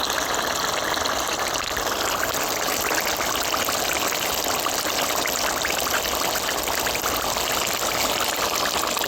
Soundscapes > Nature
Ground beef cooking? Or babbling brook?
Cooking ground beef in a soup pot outside in Nova Scotia. There was a lot of liquid coming out of the ground beef. So it sounds like a babbling brook. Or a cauldron. Or probably a lot of other things. This is my own sound that I recorded. I used my cell phone to record it... which I know isn't very fancy but, using my zoom microphone kept picking up the wind (I was cooking outside.)
babbling, beef, brook, cauldron, cooking, flowing, gurgle, magic, stream, water, witch